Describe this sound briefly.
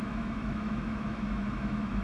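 Cockpit noise of a Cessna Citation CJ3+ business jet, with its two Williams FJ44 turbofans, on final approach: a steady rush of airflow and engine noise over a low hum.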